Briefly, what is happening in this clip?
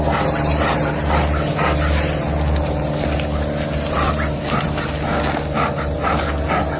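Bee smoker bellows puffing again and again, short breathy pushes of air, over a steady low hum.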